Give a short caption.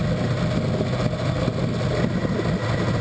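1964 Evinrude Starflite V4 two-stroke outboard running steadily in a barrel of water, its lower unit churning the water.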